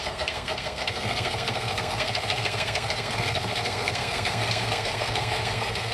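Recording of a telex machine (teleprinter) printing: a fast, even mechanical clatter of rapid clicks, played over a hall's loudspeakers.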